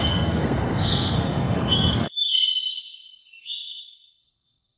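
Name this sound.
birds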